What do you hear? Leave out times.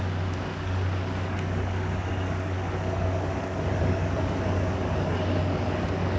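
A motor running steadily.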